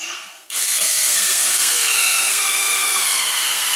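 Cordless drill-driver running under load, driving a screw into soft pallet wood. It starts about half a second in and runs steadily, its motor whine falling slowly in pitch as it slows.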